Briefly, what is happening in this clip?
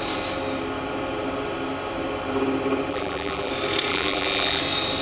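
Wood lathe running with a steady hum while a spindle gouge cuts a cove into a spinning wooden spindle.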